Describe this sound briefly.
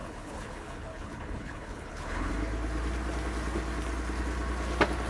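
A fishing boat's engine running steadily.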